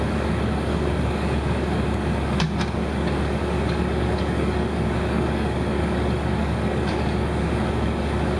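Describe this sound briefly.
Case 580L Series 2 backhoe's turbo diesel engine running steadily as the backhoe arm digs and pushes through brush, with a few short sharp clicks.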